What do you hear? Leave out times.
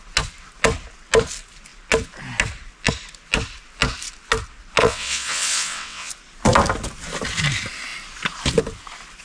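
Blade chopping on wood.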